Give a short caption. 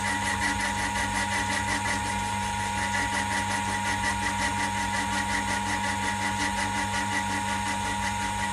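An old lathe's electric motor starting up.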